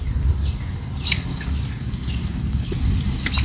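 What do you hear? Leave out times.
Light rustling and crunching as someone walks over dry straw mulch, under a steady low rumble of wind or handling on the microphone, with a few faint short bird chirps.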